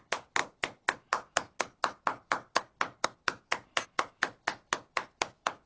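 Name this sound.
hand clapping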